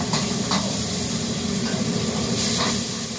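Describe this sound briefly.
Stir-fry food sizzling in a wok over a steady rushing high-flame wok burner, with the metal ladle clicking and scraping against the wok several times.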